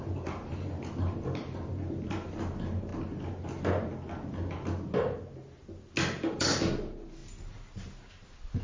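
Observatory dome shutter being opened, with a low steady hum under repeated clicks and knocks, then two loud bangs about two-thirds of the way through.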